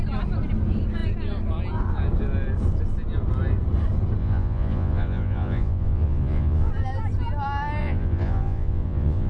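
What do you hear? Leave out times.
Steady low road and engine rumble inside a car cabin at motorway speed, with voices of the passengers talking now and then over it.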